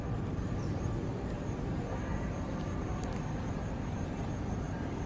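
Outdoor background noise: a steady low rumble, with a faint, steady high-pitched buzz above it and a brief high chirp about three seconds in.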